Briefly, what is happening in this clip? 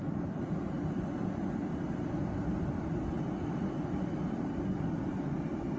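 Engine of a Cat GP45N1 forklift running as the truck drives and manoeuvres, with a short run of faint beeps.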